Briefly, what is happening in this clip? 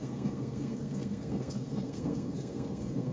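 Wood fire burning in a fireplace.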